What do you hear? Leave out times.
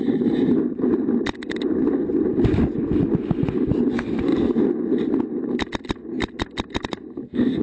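Paintball markers firing in several bursts of rapid shots, over a loud steady low rush.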